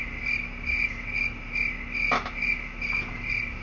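A cricket chirping steadily, about two chirps a second, with a single light tap a little past halfway.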